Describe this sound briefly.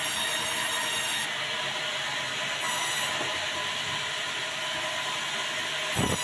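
Sawmill band saw running with a steady high whine as a white meranti cant is fed through it on the roller table.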